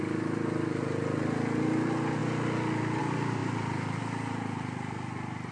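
Arctic Cat 700 H1 ATV's single-cylinder engine running under load as the quad churns through a mud hole, with mud and water splashing around the tires. The engine note rises about two seconds in, then drops and fades as the quad pulls away.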